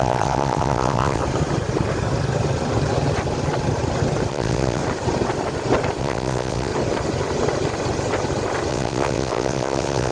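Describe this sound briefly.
Motorcycle riding along a paved road at a steady pace.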